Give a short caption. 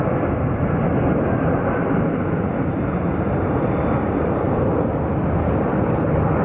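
Airbus A330 jet airliner's engines running loud and steady as it rolls along the runway.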